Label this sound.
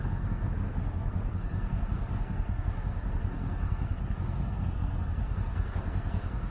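motorcycle engine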